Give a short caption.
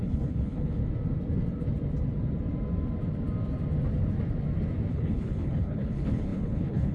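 Steady low rumble of a Cathay Pacific Airbus A350 airliner, heard from inside the cabin.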